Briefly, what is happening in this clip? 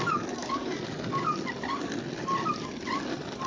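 Traditional hand-turned rotary rice husking mill, its woven-and-clay upper half pushed round by a wooden pole, making a steady grinding rumble as it husks paddy rice.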